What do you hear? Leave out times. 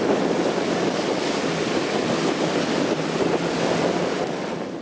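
Wind buffeting the microphone over rushing water and wake from a boat underway, with a faint steady low motorboat engine hum beneath.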